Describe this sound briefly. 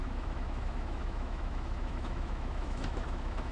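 Heavy vehicle engine running steadily with a deep rumble.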